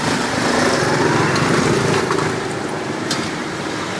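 A small engine running, rising in pitch over the first two seconds and then easing off, with a few light clicks.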